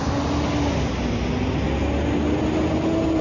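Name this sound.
traffic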